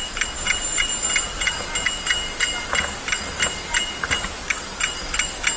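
Bicycle ticking steadily as it rolls, about three light clicks a second, which stop near the end.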